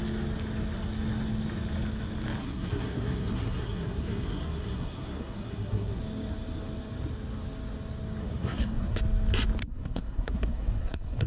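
Moored car ferry's engines running with a steady hum. About two thirds of the way in, heavier low rumbling and a few sharp knocks come in.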